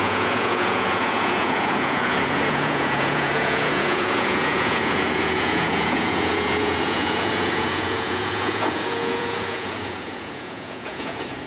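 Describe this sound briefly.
KiHa 25 series diesel railcar pulling out and passing close by.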